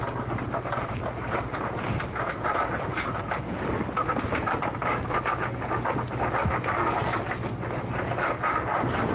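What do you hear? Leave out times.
Razor blade scraping under dried match-head fuses to free them from a metal baking pan: an irregular run of scrapes and clicks, over a steady low hum.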